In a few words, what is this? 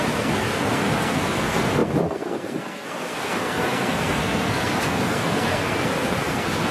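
ocean surf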